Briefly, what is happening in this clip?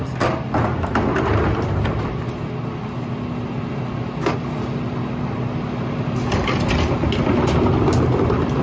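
Mack LR garbage truck with a McNeilus rear-loader body running steadily, with the hydraulic cart tipper dumping a recycling cart into the hopper. Many short knocks and clatters run throughout.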